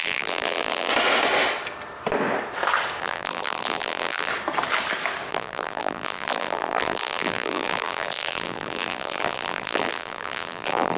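Drywall being broken and torn away from a window opening by hand: irregular sharp cracks and knocks of gypsum board snapping, with crumbling and scraping between them.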